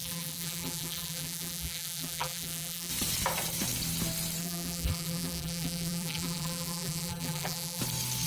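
Chicken kababs sizzling as they fry in a shallow layer of oil in a non-stick pan, a steady hiss with a few light utensil clicks and a steady low hum beneath.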